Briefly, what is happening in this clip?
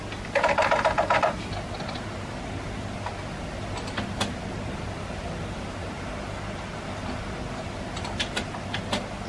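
Typing on a computer keyboard with round, typewriter-style keycaps.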